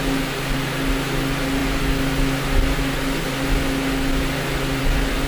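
Walk-in freezer's ceiling-mounted Bohn evaporator unit running, its fans blowing a steady airy hiss over a constant low hum.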